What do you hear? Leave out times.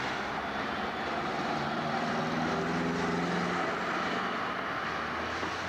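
City street traffic with trams and motor vehicles passing close by: a steady engine and motor hum whose pitch rises and falls as the vehicles go past.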